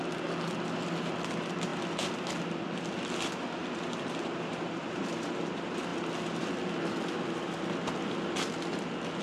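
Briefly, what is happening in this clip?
Laminar flow hood's blower fan running steadily with a low hum. Plastic grain spawn bags crackle sharply now and then as they are handled and opened.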